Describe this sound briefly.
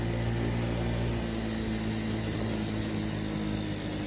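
Honda Tact scooter's small single-cylinder engine running steadily under load while climbing a mountain road, with wind and road noise.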